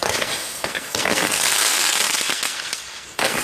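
A 98-shot consumer fireworks battery (NICO Woodpecker, 10 mm calibre) firing. Sharp reports come about a third of half a second in, half a second in and near the end, with a dense hissing crackle of bursting stars between them.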